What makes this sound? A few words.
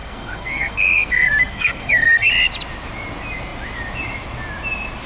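bird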